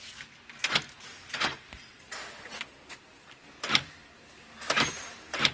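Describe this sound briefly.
Car power door lock actuators clunking as the central-locking switch on the driver's door is toggled between lock and unlock.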